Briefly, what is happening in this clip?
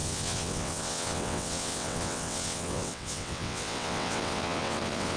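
Surf breaking and washing on a shingle beach, a steady loud rush, with wind on the microphone.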